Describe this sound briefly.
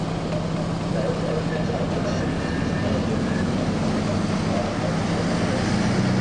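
Lifeboat's diesel engines running steadily at idle on the slipway before launch, a low hum.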